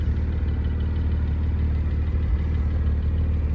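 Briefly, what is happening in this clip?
2021 Porsche 718 Spyder's 4.0-litre flat-six idling steadily, with a faint regular ticking over the low engine note.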